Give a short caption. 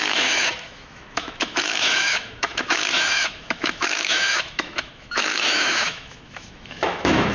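Cordless power tool run in repeated short bursts, over a dozen times, backing out the front pump bolts in the bell housing of a 6R80 automatic transmission.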